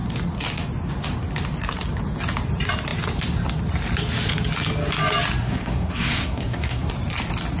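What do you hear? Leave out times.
Blue painter's tape being peeled off a wheel barrel and crumpled by hand: a run of small crackles and short tearing rips.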